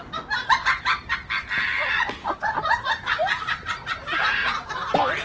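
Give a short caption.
Hen squawking and clucking in a scuffle, with rapid scratching and scuffling noises; harsh squawks come in several stretches.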